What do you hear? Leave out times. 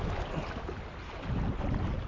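A hooked steelhead splashing and thrashing at the water's surface as it is scooped into a landing net, over flowing river water, with wind rumbling on the microphone.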